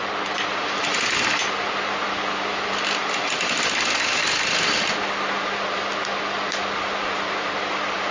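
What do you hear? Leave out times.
Sewing machine stitching in short runs, a back-stitched seam along a kameez neckline.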